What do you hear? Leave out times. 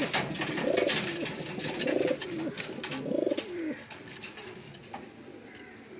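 A group of white Modena pigeons cooing over and over, the low calls overlapping, with scattered sharp clicks.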